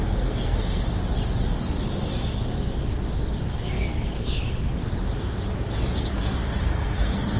Soundscapes > Nature
Birds and traffic
Sounds of traffic and birds singing from the window of my home office in Virginia.